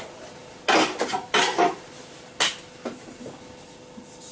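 A few short rubbing strokes of a whiteboard eraser wiping writing off the board, then a couple of lighter scrapes or taps, over a faint steady hum.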